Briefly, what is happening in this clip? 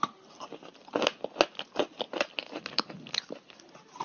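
Close-up crunching as white chalk is bitten and chewed: loud, crisp crunches in an even rhythm.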